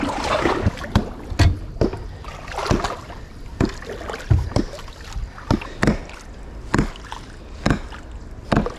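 Hatchet chopping a waterlogged log at the waterline: about a dozen sharp strikes, roughly one a second, each with a splash. A brief rush of noise comes just before the first strike.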